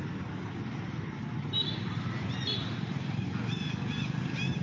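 Steady low rumble of road traffic. About two seconds in a brief knock sounds, followed by a run of short, high-pitched chirps repeating every half-second to a second.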